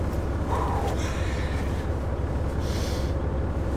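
Semi-truck diesel engine idling steadily, heard from inside the cab, with fabric rustling as a jacket is pulled off and a brief hiss about three seconds in.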